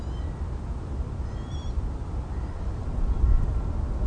Laverstock, UK - 025 Birds and a shotgun
Salisbury, UK, 25 January